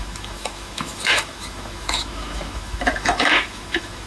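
Light plastic clicks and knocks as the replacement handle piece is handled and fitted into the Stokke Xplory's plastic handle mechanism. There is one sharper click about a second in and a small cluster of clicks near the end.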